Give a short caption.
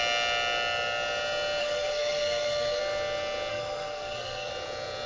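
Homemade 3D-printed miniature Thunderbolt-style tornado siren.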